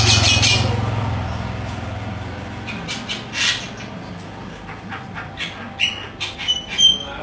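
A caged fantail making short, sharp chip calls: a quick cluster about half a second in, then a run of short chips and clicks in the second half, coming closer together near the end.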